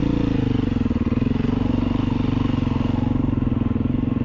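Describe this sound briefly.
Beta 500 dirt bike's single-cylinder four-stroke engine running under way, its pitch rising and falling a little with the throttle.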